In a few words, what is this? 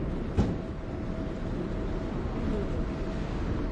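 traffic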